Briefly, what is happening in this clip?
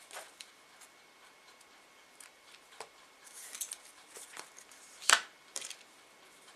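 Hands handling tissue-paper flowers and wired leaf stems: scattered soft rustles and small sharp clicks.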